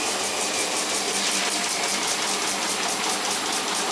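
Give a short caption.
Steady mechanical hum of a running machine.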